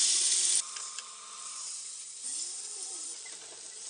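Thick beef chuck steaks sizzling in hot peanut oil in a frying pan. The sizzle is loud at first and drops suddenly to a quieter, steady sizzle about half a second in, swelling slightly again past the middle.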